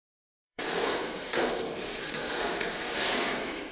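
Inline skate wheels rolling on a skatepark halfpipe, a steady rolling rumble with one sharp knock about a second in. The sound starts only after about a second of silence.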